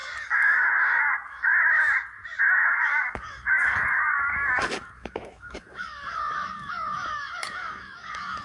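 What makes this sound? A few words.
crow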